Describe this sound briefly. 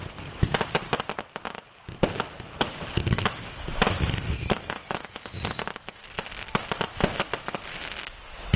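Fireworks going off: a dense, continuous run of crackling pops and sharp bangs from bursting shells.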